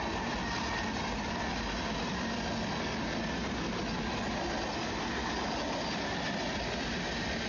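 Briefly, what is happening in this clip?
Freight train's covered hopper and gondola cars rolling past: a loud, steady rumble and rattle of steel wheels on the rails, with a faint high ringing from the wheels.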